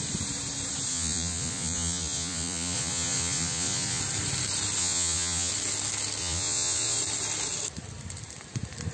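Dosa batter sizzling with a loud, steady hiss as it is poured and spread in circles on a hot iron tawa. The hiss cuts off suddenly about seven and a half seconds in, leaving quieter sizzling with scattered crackles.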